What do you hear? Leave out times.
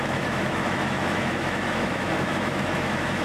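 Heavy truck's diesel engine idling steadily, a constant low drone.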